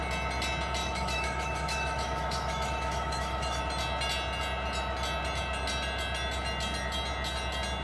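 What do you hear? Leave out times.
Metra EMD SD70MACH diesel locomotive running steadily with a low engine drone, with a steady high ringing over it from grade-crossing bells.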